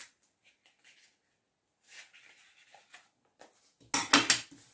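Scissors snipping through a sheet of EVA foam in small, quiet cuts. About four seconds in comes a short, louder rustle and knock as the cut foam piece is laid down on the table.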